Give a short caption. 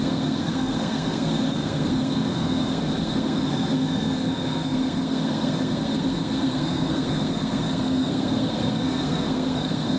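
MultiCam 5000 Series CNC router running with a steady, loud mechanical drone.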